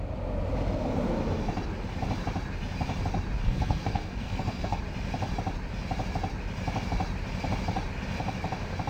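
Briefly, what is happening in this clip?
Northern Rail Class 321 electric multiple unit pulling away.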